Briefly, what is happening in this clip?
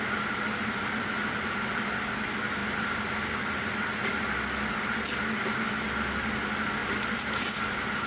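Electric arc welding: the steady crackle and sizzle of the arc as a bead is run on steel plate, with a steady hum underneath.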